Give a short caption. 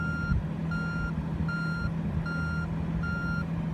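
An SUV's reverse-gear warning beeping steadily and evenly, over the engine running at low revs as the SUV, stuck in soft sand, is eased backwards in reverse with gentle throttle.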